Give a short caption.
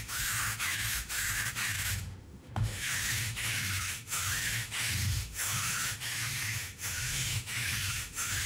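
Cardboard trading-card boxes being slid and shuffled across a cloth-covered table.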